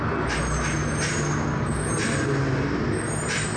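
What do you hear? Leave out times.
Rental-car shuttle bus engine running in stop-and-go traffic, heard inside the cab, a steady low drone with scattered short clicks.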